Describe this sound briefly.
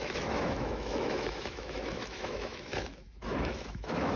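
Reformed chalk and school chalk sticks being crushed and crumbled by hand: dense crunching and crackling full of short sharp cracks, with a few brief gaps.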